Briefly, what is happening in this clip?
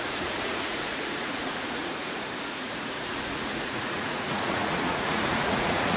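Ocean surf breaking and washing over a rocky shoreline.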